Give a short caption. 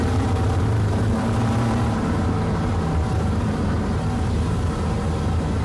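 Twin Suzuki 350 hp outboard engines running steadily at speed, heard from inside the powerboat's wheelhouse, over the rush of water and spray along the hull.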